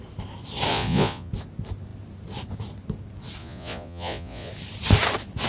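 Guinea pig at the wire bars of its cage, right against the phone, making irregular scraping and rustling noises close to the microphone. The louder scrapes come about half a second in and again near the end.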